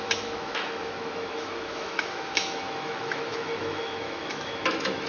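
Common-rail diesel injector test bench running with a steady hum and a steady tone, with scattered sharp clicks and taps, most of them near the end.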